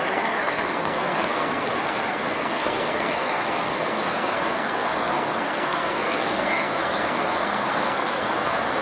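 Steady outdoor background noise with a few faint, short, high bird chirps scattered through it.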